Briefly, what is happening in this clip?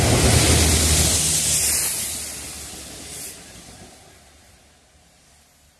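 Freightliner Class 66 diesel locomotive and its Network Rail rail head treatment wagons passing through a station. The diesel rumble and wheel noise grow louder, with a couple of brief high-pitched sounds as it nears, are loudest as the train goes by.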